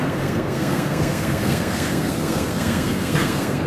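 Steady wind buffeting the microphone over the wash of river water around a boat.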